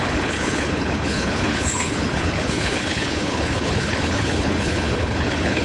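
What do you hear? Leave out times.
Freight cars of a CN train, tank cars and covered hoppers, rolling past close by: a steady loud roar of steel wheels on rail, with clickety-clack over the rail joints and a few short faint wheel squeals.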